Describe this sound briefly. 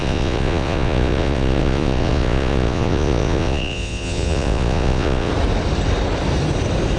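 Steady rolling rumble of CSX autorack freight cars passing at track speed, wheels clattering on the rails, with faint high wheel squeals now and then.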